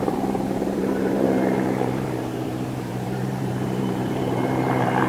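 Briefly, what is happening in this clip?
Mil Mi-17 helicopter flying over.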